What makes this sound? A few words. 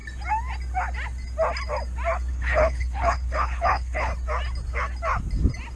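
dog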